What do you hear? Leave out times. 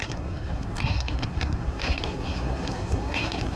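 Close-up eating sounds: chewing and crunching on pickled seafood, mixed with sharp clicks of chopsticks against a plastic jar.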